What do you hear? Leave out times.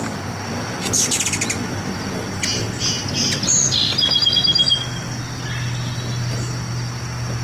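Hummingbirds, likely ruby-throated, giving high, sharp chip calls and short squeaky chatters in scattered bouts.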